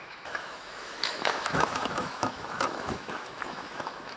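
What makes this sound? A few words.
ice skates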